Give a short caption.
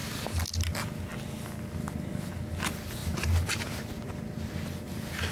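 Irregular soft clicks and crackles with a few dull bumps close to the microphone: camera handling noise mixed with a small kitten scrabbling and pawing at denim and carpet.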